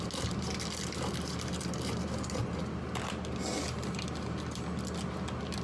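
Crinkling and crackling of a foil pouch of nebulizer vials being handled and pulled open, in short irregular crackles over a steady low hum.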